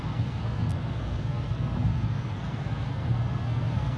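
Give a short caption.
Car driving at motorway speed through a road tunnel, heard from inside the cabin: a steady low rumble of engine and tyre noise with no change throughout.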